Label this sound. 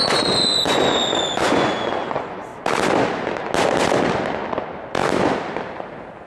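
firework battery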